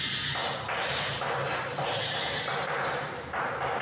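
Chalk writing on a chalkboard: short scratchy strokes, about two a second.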